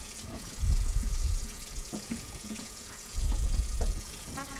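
Curry simmering in a wok: a steady bubbling hiss, with two low thumps, one about a second in and one just past three seconds.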